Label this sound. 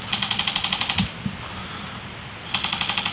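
airsoft gun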